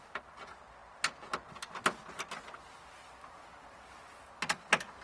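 Irregular small clicks and light knocks of a hand tool and screws against the plastic frame of a car's factory door speaker as its mounting screws are backed out. A louder pair of clicks comes near the end.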